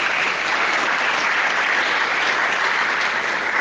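Audience applause at the end of a talk: steady clapping from a seated crowd in a hall, which begins just before and dies away shortly after.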